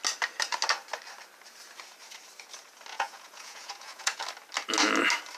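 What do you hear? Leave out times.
Hard plastic parts of a transforming aircraft-carrier robot toy clicking, clacking and rubbing against each other as its panels are handled and pushed together.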